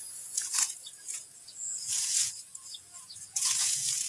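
Dry undergrowth and leaves rustling and crackling in four irregular bursts, the longest near the end, over a faint steady insect drone.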